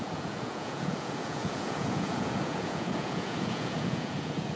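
Small knee-high waves breaking and washing up on a sandy beach, a steady surf wash, with wind buffeting the phone's microphone in irregular low gusts.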